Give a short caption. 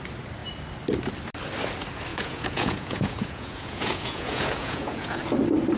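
Corn being harvested by hand: scattered sharp snaps and knocks with bursts of rustling stalks and leaves, over a faint steady high hum.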